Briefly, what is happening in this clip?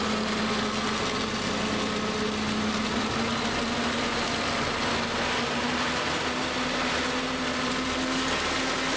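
Passenger boat's diesel engines running steadily under way, with water rushing along the hull and wind across the deck.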